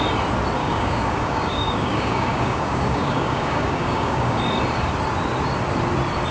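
Steady outdoor background noise with short high-pitched chirps recurring every second or two.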